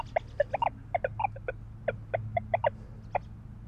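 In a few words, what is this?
chicken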